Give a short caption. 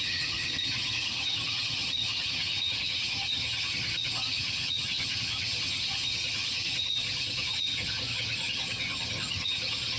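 Large wheel-type vertical band saw running as logs are fed through it, its blade making a steady high-pitched squeal.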